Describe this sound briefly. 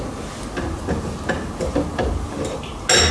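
Scattered metallic clicks and knocks of hand tools being handled on a car, irregular rather than a steady rhythm.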